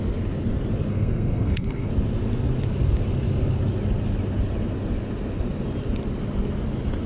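Steady low engine-like drone, with a single sharp click about one and a half seconds in as the baitcasting reel is engaged after the cast, and a fainter click near the end.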